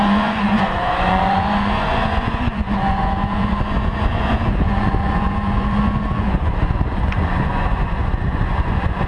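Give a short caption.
Honda CB-1's 400 cc inline-four motorcycle engine heard from the handlebars while riding.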